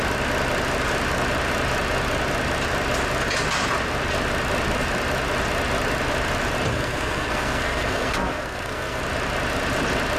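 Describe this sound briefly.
Semi truck's diesel engine idling steadily.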